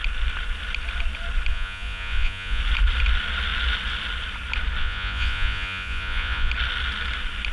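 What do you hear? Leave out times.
Mountain bike riding fast down a gravel forest trail: tyres rolling over loose gravel with scattered clicks and rattles from the bike, under a steady low rumble of wind on the microphone.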